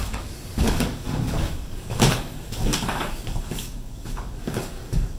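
Irregular light knocks and clicks: footsteps across a bare floor and handling of the phone, in an empty, gutted room.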